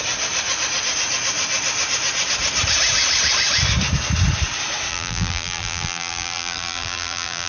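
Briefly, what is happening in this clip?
RC rock crawler's electric motor and geared drivetrain whirring steadily as it crawls up a steep wooden pallet ramp, louder in places with the throttle.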